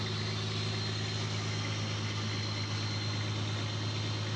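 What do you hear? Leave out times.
Fishing boat's engine running steadily, a constant low hum that does not change in pitch or level.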